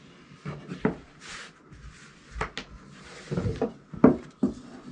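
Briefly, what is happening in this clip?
Kitchen utensils and cookware handled: irregular knocks and clinks of metal and wood, a few louder clacks among them.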